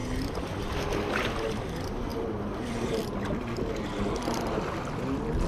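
Steady wind buffeting the microphone, with small waves lapping at a rocky shoreline.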